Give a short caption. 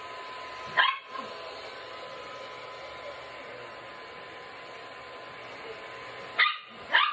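Handheld hair dryer running with a steady blowing hiss and a faint whine.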